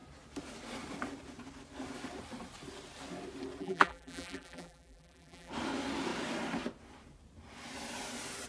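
Cotton tote bag rustling as it is folded into a cardboard shoebox, with one sharp tap about three and a half seconds in. Then the box's cardboard sleeve scrapes along the box twice, each slide lasting about a second.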